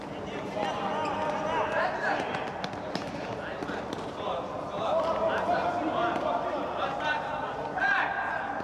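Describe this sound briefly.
Futsal ball being kicked and bouncing on an indoor hall floor amid players' and spectators' shouts.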